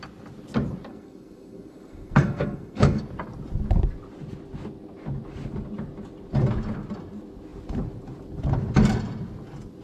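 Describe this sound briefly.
Irregular metal clunks and knocks with scraping between them, from a jack being let down and handled under a riding mower's front axle.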